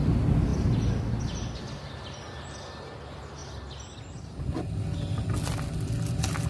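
A low rumble fades away to a quiet stretch. About four seconds in, a steady low hum starts, and rustling and scraping follow as a plastic padded mailer is handled.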